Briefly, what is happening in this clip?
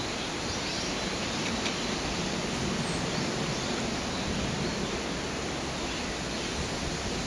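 Several wild birds chirping and calling now and then, short high notes scattered over a steady rushing noise that is the loudest thing throughout.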